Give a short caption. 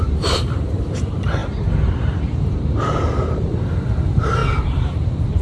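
A man breathing hard from the exertion of burpees, with short, sharp gasping breaths at uneven intervals.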